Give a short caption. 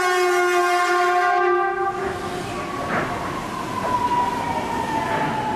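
Yui Rail 1000-series monorail sounding its horn.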